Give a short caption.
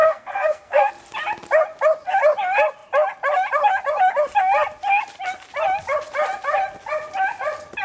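Beagles baying on a rabbit's scent trail: a rapid, continuous run of short, overlapping yelping barks.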